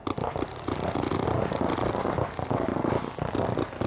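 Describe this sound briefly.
Paintball markers firing in rapid, overlapping strings of shots.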